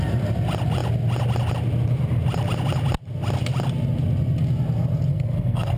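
Airsoft guns firing in short rattling bursts elsewhere in the arena, over a steady low hum. The sound drops out for an instant just over three seconds in.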